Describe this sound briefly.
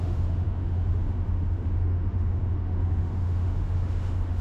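A car driving at a steady speed: a steady, loud, low engine and road drone.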